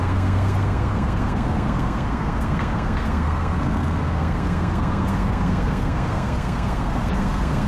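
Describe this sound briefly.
Steady city road traffic: a continuous rumble of car engines and tyres passing.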